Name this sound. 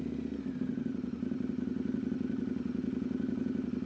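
motorcycle engine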